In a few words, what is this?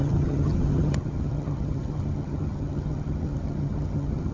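car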